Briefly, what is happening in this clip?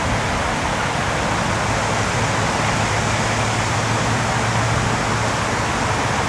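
Steady outdoor wind noise: wind rustling through the trees and rushing on the microphone, with a steady low rumble underneath.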